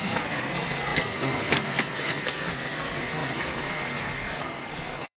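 Hot oil in a commercial deep fryer sizzling around a basket of fried chicken just lifted from the vat: a steady hiss with scattered sharp crackles and clicks. It cuts off suddenly near the end.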